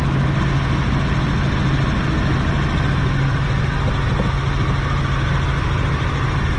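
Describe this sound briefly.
Light helicopter's engine and rotors heard from inside the cabin in flight: a loud, steady drone with a strong low hum.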